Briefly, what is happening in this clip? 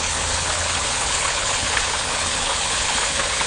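Breaded bacon slices sizzling steadily in hot oil in an electric deep fryer, a continuous frying hiss over a faint low hum.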